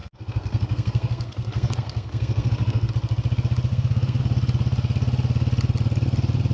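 Motorcycle engine running while riding, a steady rapid pulsing that quickens about two seconds in as the bike speeds up.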